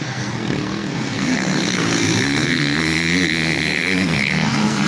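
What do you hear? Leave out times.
Enduro racing motorcycles riding a special test, engines revving up and down with quick throttle changes.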